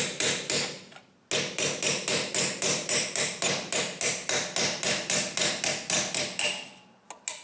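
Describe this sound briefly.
Hand hammer rapidly striking a corking tool held against sheet metal clamped in a hammer die, bending the quarter-inch border over the form's edge.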